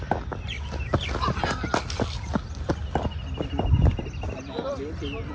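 A single sharp, loud crack about two seconds in, a cricket ball struck by a bat in practice nets, with lighter knocks around it. Birds call in the background, including a rapid trill.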